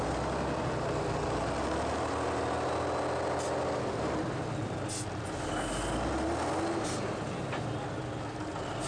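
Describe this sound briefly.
Tatra 8x8 trial truck's diesel engine revving hard under load as it works through a mud pit, its pitch rising and falling repeatedly.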